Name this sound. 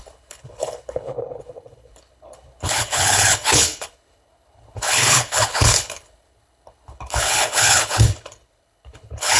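power tool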